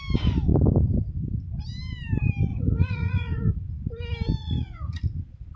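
Cats meowing for food at feeding time, four meows that each fall in pitch. Underneath are low knocks and scraping from a spoon serving canned wet cat food into a metal bowl.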